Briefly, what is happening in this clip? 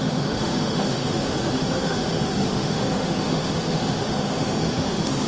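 Pot of beef and pork sinigang broth at a rolling boil, bubbling steadily.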